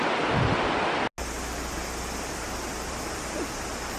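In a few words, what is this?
waterfall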